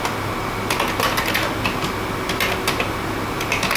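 Keys of a Commodore 64C keyboard being typed, an irregular run of clicks starting about a second in.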